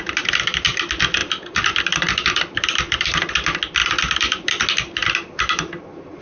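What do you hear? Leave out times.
Fast, continuous typing on a custom mechanical keyboard with NovelKeys Silk Red linear switches on a polycarbonate plate in a low-profile case: a dense stream of key clacks with a few brief pauses.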